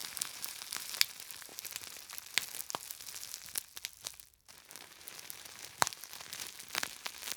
Sound effects > Objects / House appliances
Plastic bag crunched
Stereo recording of small plastic bag being crunched with hand
bag, crunch, plastic